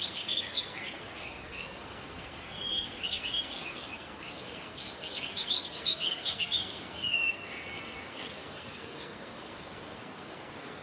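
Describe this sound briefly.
Several songbirds singing and chirping in repeated bursts of short chirps, trills and whistles, over a steady background hiss.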